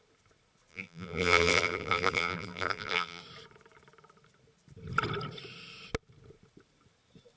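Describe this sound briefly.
Scuba diver breathing through a regulator underwater.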